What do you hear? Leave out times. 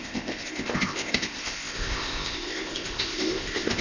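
Bachmann Rheneas model locomotive running along its track.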